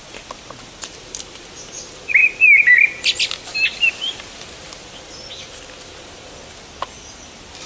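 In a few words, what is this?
bird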